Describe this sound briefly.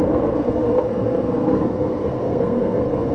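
DB class 628 diesel multiple unit running along the line, heard from the driver's cab: steady running noise with a constant hum.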